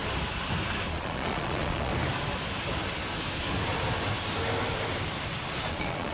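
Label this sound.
factory machine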